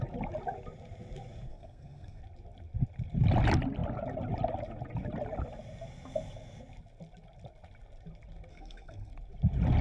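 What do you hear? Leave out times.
A scuba diver breathing through a regulator close to the camera.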